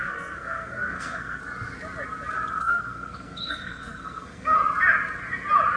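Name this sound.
crowd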